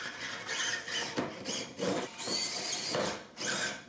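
Micro RC crawler's small electric motor and drivetrain whining in short, uneven bursts as it is throttled up a steep wooden ramp.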